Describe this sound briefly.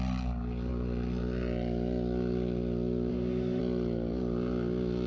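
ATV engine held at steady high revs.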